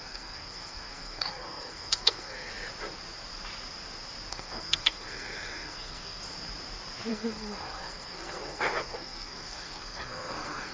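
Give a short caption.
Steady, shrill chorus of forest insects.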